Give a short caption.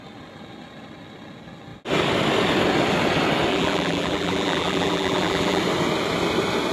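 Gas soldering torch burning with a steady rushing noise while a silver milk can is silver soldered.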